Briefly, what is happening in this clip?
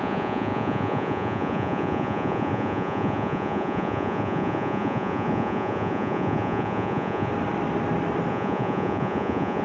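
SEPTA bus idling in street traffic.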